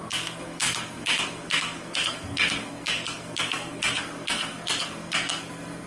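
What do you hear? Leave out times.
HyperX Alloy FPS mechanical keyboard with Cherry MX switches, typed on in a keyboard sound test.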